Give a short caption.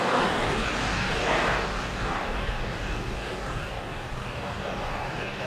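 Twin-engine widebody jet airliner taking off at high thrust.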